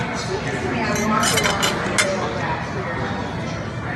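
A metal fork set down with one sharp clink about two seconds in, after a few lighter cutlery clinks, over the steady chatter of other diners.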